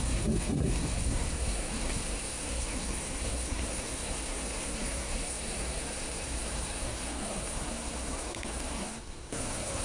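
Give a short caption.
Steady outdoor ambience, an even rushing noise.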